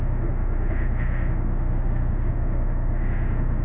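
Fishing boat's engine running steadily, a constant low hum with a steady drone above it.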